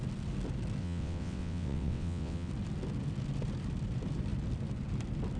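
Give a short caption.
Rain hitting a car's windscreen and roof as many small irregular ticks over the steady low rumble of the engine and tyres on a wet road, heard from inside the car.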